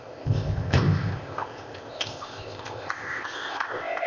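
Ping-pong balls clicking sharply on tables and paddles in a large echoing hall, quickening into a rapid run of clicks near the end, with a heavy low thud about half a second in.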